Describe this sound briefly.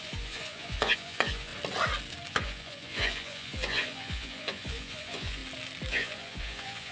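White corn kernels and onion sautéing in a hot pan, sizzling steadily, with frequent sharp clicks and scrapes of metal tongs stirring and turning them against the pan.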